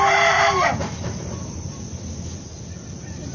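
A little girl shouting a scolding in Tagalog, "Tatagain ko kayo!", for about a second.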